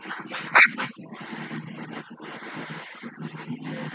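A woman's short stifled giggle, one brief burst about a second in, followed by only faint background sound.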